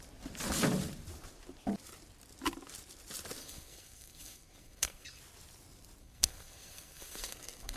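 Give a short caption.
Pruning shears snipping back juniper branches.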